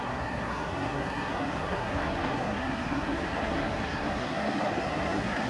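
Class 47 diesel locomotives' Sulzer engines heard approaching in the distance, a steady rumble growing slowly louder with a faint steady drone.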